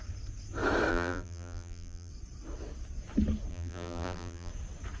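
Steady high chirring of night insects, with a short breathy rush of noise about a second in and a brief low sound a little past the middle.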